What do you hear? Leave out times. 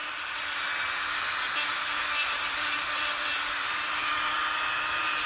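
Dremel rotary tool running at high speed, grinding down cured epoxy build-up with a steady high-pitched whine and rasp.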